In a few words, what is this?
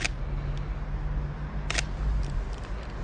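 camera shutter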